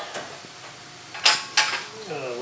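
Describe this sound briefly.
Etching press bed being run a little further under the roller, a soft sliding rumble under murmured voices.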